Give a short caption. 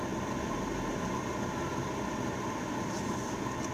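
Steady cabin noise of a car running slowly or idling, heard through a dashcam's microphone.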